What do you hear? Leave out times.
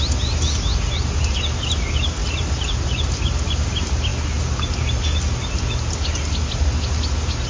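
Birds chirping and twittering in short, quick trills over a steady background of running water from a garden fountain and a low wind rumble.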